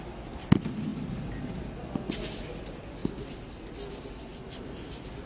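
Aikido throws and breakfalls on judo mats: a sharp slap of a body landing about three-quarters of a second in, then a few lighter thuds and knocks, over a murmur of voices.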